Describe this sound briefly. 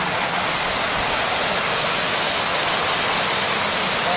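Waterfall pouring down rock slabs into a pool: a steady, loud rush of falling water that does not let up.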